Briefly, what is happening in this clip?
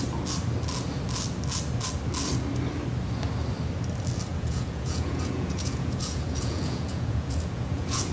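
Parker 64S closed-comb double-edge safety razor, loaded with a Personna Prep blade, shaving stubble on the upper lip: faint, crisp scraping in quick short strokes that come in runs with a few brief pauses.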